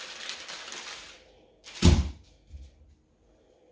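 Wax paper crinkling as a wax-coated cheese is pulled off it, then a single heavy thunk about two seconds in as the cheese is set down on the bench, with a lighter knock just after.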